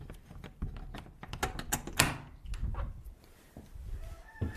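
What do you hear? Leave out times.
Blue-fronted Amazon parrot pecking and nibbling at the microphone with its beak: a run of close clicks and knocks.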